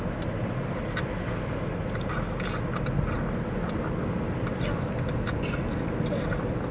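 Steady road noise of a moving car heard from inside the cabin: an even rumble of engine and tyres, with scattered light clicks.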